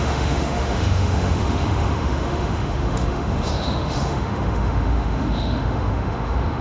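Steady low hum of city street traffic, with a few short, rising bird chirps about halfway through and again near the end.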